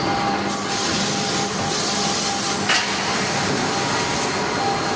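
Forging-line machinery running: a steady loud din with a held hum, with one sharp metal knock about three seconds in.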